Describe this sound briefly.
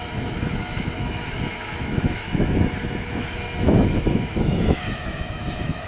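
Steady drone of silage-harvest machinery, a forage harvester and tractors running, with strong wind gusts buffeting the microphone in repeated low rumbling surges.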